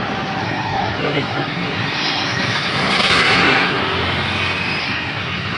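Road traffic noise with a steady background rumble; about three seconds in, a passing vehicle's tyre and engine noise swells and then fades.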